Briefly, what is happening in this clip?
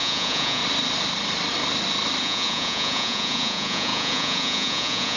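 Eurocopter EC135 air-ambulance helicopter running on the ground with its rotors turning: a steady, loud turbine whine over the rotor noise.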